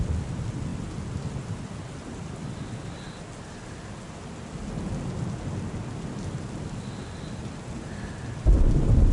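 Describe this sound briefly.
Thunderstorm: steady rain with thunder.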